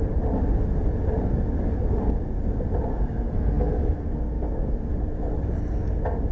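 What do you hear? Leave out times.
Otis escalator running downward, heard while riding on it: a steady low rumble with a hum and faint regular clicks as the steps travel.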